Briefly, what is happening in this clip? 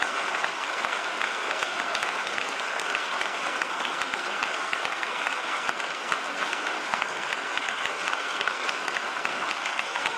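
A large audience applauding steadily.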